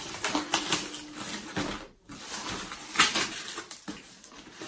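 Cardboard shipping box being pulled open by hand: irregular rustling, scraping and tearing of the flaps as a gift box inside is slid out.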